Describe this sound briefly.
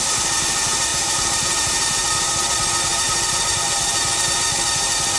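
Electric starter motor of a 186F single-cylinder diesel generator, fed from a jump starter, cranking the engine over with the decompression lever open.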